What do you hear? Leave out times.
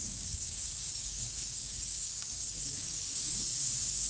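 Water spraying from a hose over a baby elephant, a steady hiss, with faint voices behind it.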